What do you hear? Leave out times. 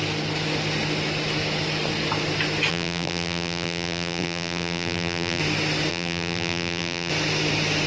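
Paneer cubes and vegetable pieces sizzling steadily in oil on a hot nonstick grill pan, with a steady low hum underneath and a couple of faint ticks.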